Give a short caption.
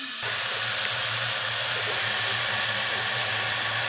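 BALMUDA electric kettle heating water.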